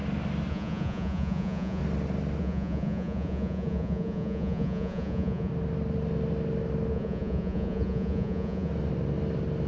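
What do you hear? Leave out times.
Small harbour tug's diesel engine running steadily under way, a low drone with steady hum tones, over the rush of its bow wave and wake.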